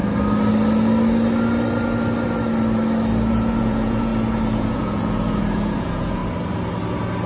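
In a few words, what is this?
truck engine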